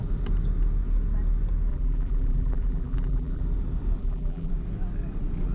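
Steady low engine and road rumble heard inside the cabin of a moving vehicle, with a few faint ticks.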